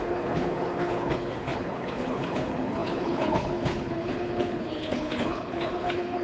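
Train running through the station, its wheels clicking irregularly over rail joints and points above a steady hum.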